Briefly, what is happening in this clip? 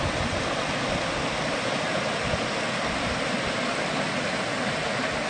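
Small forest brook rushing over rocks and little cascades: a steady, even rushing of water.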